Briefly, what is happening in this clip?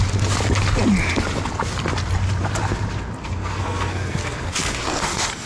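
Footsteps climbing a rocky bank covered in dry leaves and grass: irregular crunching and rustling, with scattered sharp crackles as leaves and twigs are stepped on.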